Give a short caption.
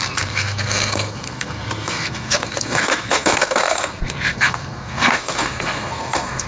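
Irregular clicks, taps and scuffs of a skateboard being handled and set down on an asphalt street, scattered through the stretch with no rolling sound.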